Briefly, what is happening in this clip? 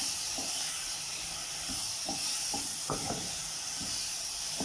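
Chopped onion, capsicum and tomato sizzling in hot oil in a pan, with a spatula stirring and scraping through them.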